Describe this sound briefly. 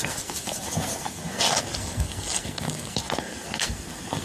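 Domestic cat grooming itself close to the microphone: soft rasping, rustling licks of its tongue on its fur.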